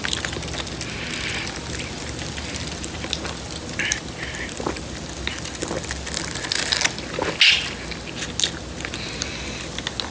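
Mouth sounds of someone eating a Hot Pocket straight off a plate held to the face: soft chewing and smacking, with scattered clicks and one sharp, louder smack about seven and a half seconds in.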